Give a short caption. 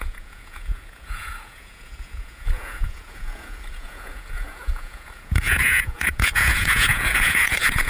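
Snowboard sliding over packed snow, a quiet scrape with faint low knocks, muffled as if through a camera housing.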